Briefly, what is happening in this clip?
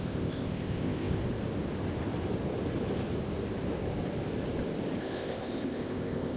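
Surf breaking against the rock blocks of a jetty, mixed with wind buffeting the microphone: a steady, noisy rush.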